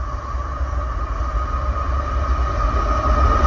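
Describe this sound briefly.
CSX diesel locomotive passing close by.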